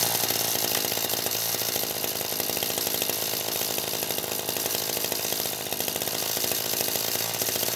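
Maruyama MB260 26cc two-stroke brush-cutter engine catching on the starter pull and running steadily at an even speed.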